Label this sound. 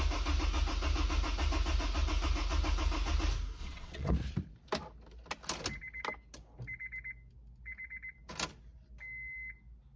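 starter motor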